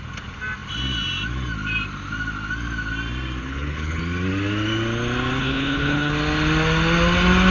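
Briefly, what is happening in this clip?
Suzuki Bandit 1250S inline-four engine running at low speed in traffic.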